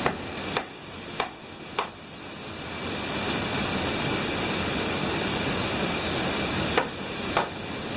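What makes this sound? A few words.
hammer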